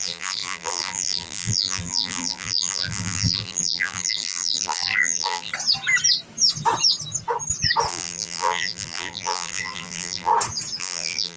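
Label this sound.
chicken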